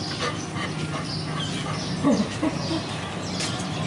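A dog gives one short, loud vocal call about halfway through, followed quickly by two softer ones.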